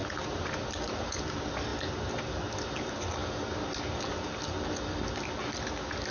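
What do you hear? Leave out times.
Close-up chewing of rice and fish curry eaten by hand: wet mouth and lip sounds, with short sharp clicks and smacks scattered irregularly throughout.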